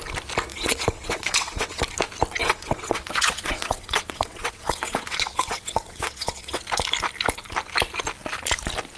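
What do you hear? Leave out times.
Close-miked biting and chewing of a whole boiled octopus: a dense, continuous run of short chewing clicks and bites.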